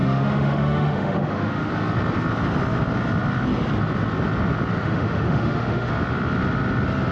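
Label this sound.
motorcycle engine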